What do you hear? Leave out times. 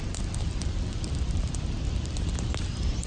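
Wood campfire crackling and popping at irregular moments.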